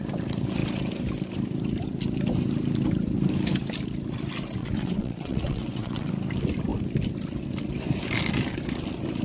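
A small engine runs with a steady low drone, while water splashes along the side of the outrigger boat. Scattered light clicks and knocks come from the boat.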